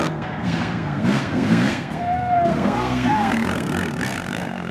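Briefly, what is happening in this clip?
Racing ATV engines revving up and down as quads accelerate along a dirt woods trail.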